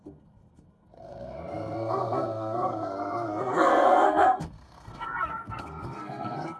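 Black shepherd police dog giving a long, wavering growling howl, loudest about three and a half seconds in, then further shorter growling calls that die away about six and a half seconds in.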